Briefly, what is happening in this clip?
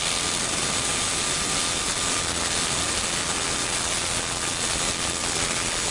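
A tool bit on a 1952 Logan 920 metal lathe takes a power-fed cut along a spinning hemlock log, making a steady hiss of wood being cut and chips flying.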